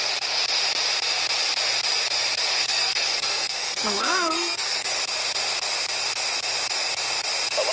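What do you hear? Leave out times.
P-SB11 dual-sweep spirit box scanning through radio stations: a steady wash of static broken by brief snatches of broadcast voices.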